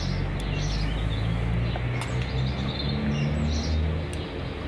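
Birds chirping in the background over a steady low hum, with a few faint clicks from hands working a small plastic thread-lock bottle against a metal fitting.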